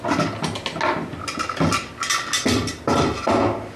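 Homemade slip-roller veneer press being worked: a run of wood-and-metal knocks and scrapes as the hinged wooden top rail and the drum shell shift on the steel roller shaft, with a rubbing squeal through the second half and the loudest knocks near the end.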